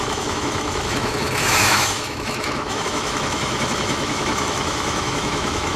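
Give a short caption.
Ridgid K-60 sectional drain-cleaning machine running steadily, its motor spinning the cable as it is fed into a clogged kitchen drain branch line.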